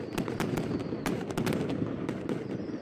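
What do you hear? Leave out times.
Aerial fireworks display: a rapid, nearly continuous run of sharp bangs and crackles from bursting shells.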